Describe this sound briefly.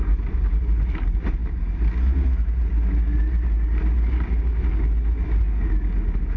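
ATV engine running under way on a rough dirt trail, its pitch rising and falling as the throttle opens and eases, over a heavy, steady low rumble.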